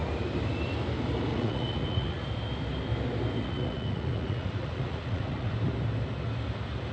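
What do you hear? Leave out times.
Steady low rumble of a 41.5 m high-speed catamaran ferry's engines under manoeuvring power while berthing, the stern wash churning the water.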